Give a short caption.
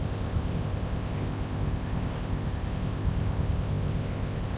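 A boat under way on a river: a low, steady engine drone with water rushing and wind buffeting the microphone.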